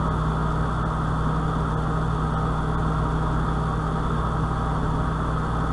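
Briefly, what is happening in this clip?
A steady electrical hum with a hiss over it, unchanging and with no other events.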